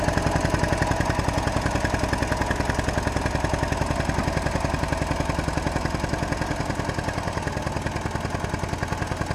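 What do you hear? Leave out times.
Small tractor's engine running steadily with an even, rapid chugging pulse while it pulls a rear grader blade through loose soil.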